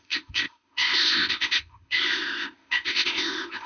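Farmyard poultry calling: a run of loud, harsh calls, about four in a row, each under a second long and coming roughly once a second.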